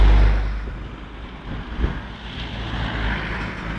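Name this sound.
vehicle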